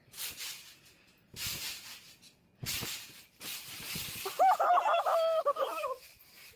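A trampoline bounced on in a run of rhythmic whooshing bounces about a second apart as the jumper builds height for a flip. About four seconds in, excited wordless yelling and cheering comes in after he lands the flip.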